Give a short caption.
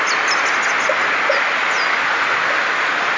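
Outdoor ambience.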